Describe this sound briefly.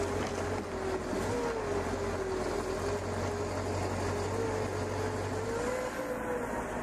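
Timber truck's loader crane at work: engine and hydraulics running under load, with a whine that rises and falls as the crane swings and grabs logs.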